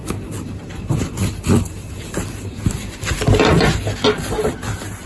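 Soft rustling and light ticks of yarn and crocheted fabric being handled as a chain-stitch lace is drawn through a shoe's eyelets with a crochet hook. The rustle grows briefly louder about three and a half seconds in.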